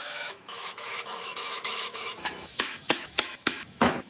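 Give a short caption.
A fast run of ticks from wood carving.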